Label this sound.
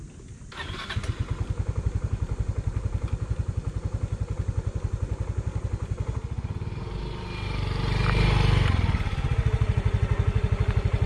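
motor scooter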